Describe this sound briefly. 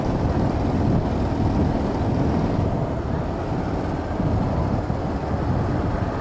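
Motorcycle engine running while riding, with heavy wind rumble on the microphone.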